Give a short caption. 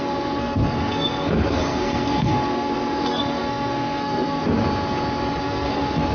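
Print-and-apply box labelling conveyor line running: a steady machine hum broken by a few sharp knocks as cases move along.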